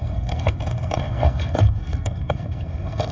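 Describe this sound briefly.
Flathead screwdriver scraping and clicking against the plastic courtesy-lamp lens and door trim of a 2003–2011 Lincoln Town Car as it is worked in to pry the lens out.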